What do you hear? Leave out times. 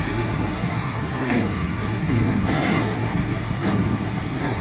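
Trucks and motorcycles driving off a ferry: diesel engines rumbling steadily, one truck passing close.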